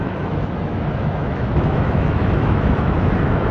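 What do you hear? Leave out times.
Boeing 737-500's CFM56 jet engines at taxi idle, a steady rushing noise with a low hum underneath, mixed with airport background noise.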